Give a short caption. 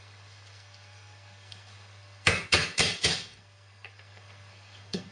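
Hammer striking a steel drift punch in quick runs of several sharp metallic blows, with short pauses between runs, driving a main ball bearing off a 1939 Lister D stationary engine's crankshaft held in a vise. A steady low hum sits underneath.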